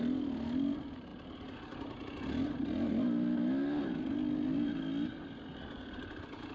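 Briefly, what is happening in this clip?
Two-stroke dirt bike engine, a Husqvarna TE300, being ridden with repeated bursts of throttle. The revs rise and fall over and over, with short drops between the pulls.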